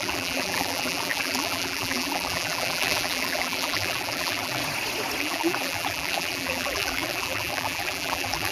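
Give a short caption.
Shallow river water flowing steadily, with light splashing as clothes are washed and rinsed by hand in it.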